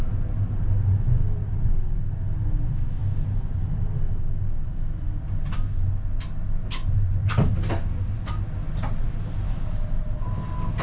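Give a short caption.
CAF Urbos 100 tram running slowly, heard from the driver's cab.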